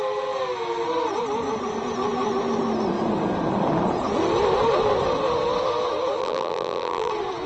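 Electric motors and propellers of an FPV model aircraft, heard through its onboard camera: a whine whose pitch wavers constantly with the throttle. It dips lower about three and a half seconds in, then rises again.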